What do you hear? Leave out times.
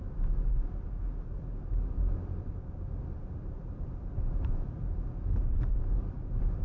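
A car in motion: a steady low rumble of road and engine noise that swells now and then, with a few faint clicks.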